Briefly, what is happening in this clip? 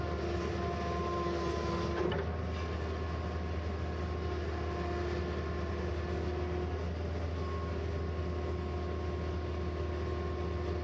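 Case CX160 excavator running under load while digging, heard from inside the cab. A steady diesel drone sits under a whine that shifts in pitch and level as the boom and bucket are worked.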